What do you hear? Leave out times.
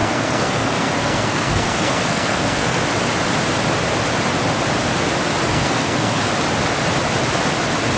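Steady, loud rush of a waterfall about 15 metres high falling onto rocks, with water cascading over boulders below it.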